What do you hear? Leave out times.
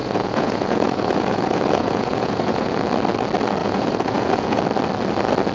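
Steady cabin noise of an airliner's jet engines and rolling on the ground after landing, heard from inside the passenger cabin: an even rush with no change in level.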